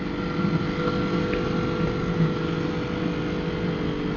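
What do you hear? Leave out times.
A steady machine hum with several held tones, like a motor or engine running without change.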